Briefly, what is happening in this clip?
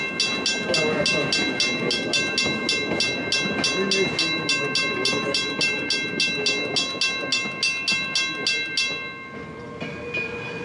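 Edison steam locomotive running.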